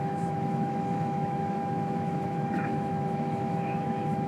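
Steady hum of the Boeing 787 cabin's air-conditioning and ventilation, a low rush with a few steady whining tones running through it.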